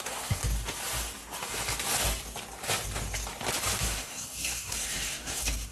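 Plastic bag of brown sugar rustling and crinkling as the sugar is poured and shaken out into a stainless steel mixing bowl, with soft irregular pattering and a few brief sharper taps.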